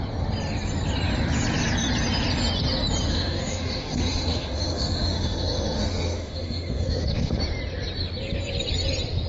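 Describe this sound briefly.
Dawn chorus: many songbirds singing at once, a dense overlapping mix of high chirps and warbles, faint over a low steady rumble.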